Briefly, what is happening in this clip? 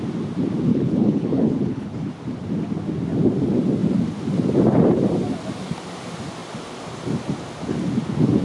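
Wind buffeting the microphone: a low, rough rumble that swells and eases in gusts.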